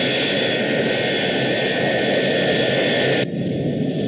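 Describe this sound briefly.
Four-engined jet airliner in flight: a steady jet engine sound with a thin high whine.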